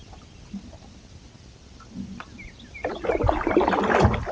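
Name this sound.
kayak paddle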